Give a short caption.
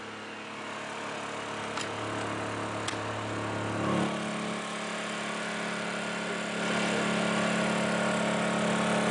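Honda EU2000i inverter generator's small single-cylinder four-stroke engine running steadily inside a plywood quiet box.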